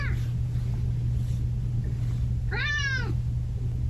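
A long-haired tabby cat meowing twice: a short falling meow right at the start and a longer, rising-then-falling meow about three seconds in. A steady low hum sits underneath.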